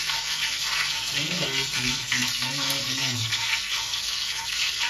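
Fingers rubbing wet chilli-spice paste into pieces of Indian halibut in a bowl, a soft wet squishing over a steady hiss, with a low murmured voice from about a second in to about halfway through.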